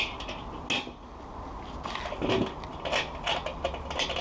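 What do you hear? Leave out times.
ProQ Excel 20 bullet smoker's steel dome lid being lifted off and set back on, with about ten sharp metal clanks and knocks coming irregularly as the lid and its handle are handled and seated.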